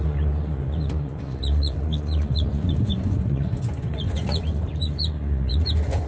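Several baby chicks peeping in short, high, slightly falling chirps, in quick clusters as they peck at raisins held in a hand, over a steady low rumble.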